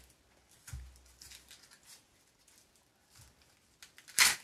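Dry outer layer of an onion being peeled off by hand: faint, sparse papery crackling and tearing, with one short sharp snap near the end.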